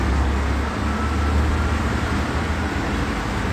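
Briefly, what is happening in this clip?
Steady background hiss with a low rumble underneath and no speech.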